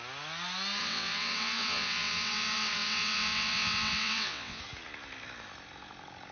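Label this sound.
chainsaw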